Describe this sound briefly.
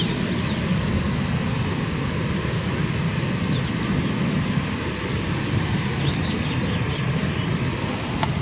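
Water rushing over a low concrete weir in a dense, even wash of noise.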